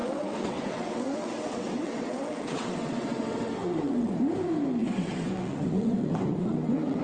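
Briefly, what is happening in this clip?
Car engines being revved again and again as the cars roll slowly past, each rev a quick rise and fall in pitch, over the steady hubbub of a street crowd.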